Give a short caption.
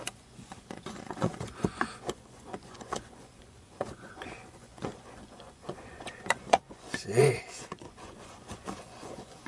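Screwdriver prying at plastic push-pin fasteners in dashboard trim: irregular clicks, taps and scrapes of metal on plastic.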